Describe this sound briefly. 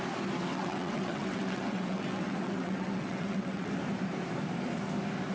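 Restaurant kitchen at work: a steady noisy hum runs under metal utensils clinking and scraping against the cooking surfaces.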